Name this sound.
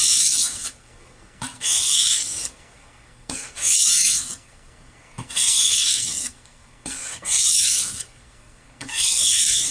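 knife sharpening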